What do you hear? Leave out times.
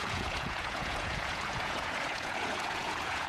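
Continuous churning and splashing water, thick with small slaps and spatters, from a mass of hybrid magur catfish thrashing at the surface while feeding.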